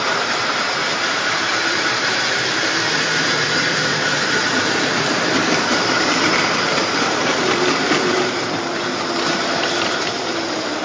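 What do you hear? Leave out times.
Model trains running on the layout.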